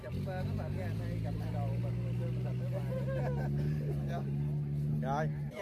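An engine running steadily close by, a low hum whose pitch creeps up slightly over several seconds, with voices over it.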